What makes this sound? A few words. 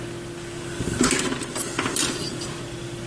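tonearm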